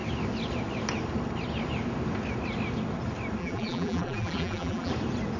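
Songbird chirping: a run of short, quick falling notes repeated over several seconds, over a steady low hum. One sharp click comes just under a second in.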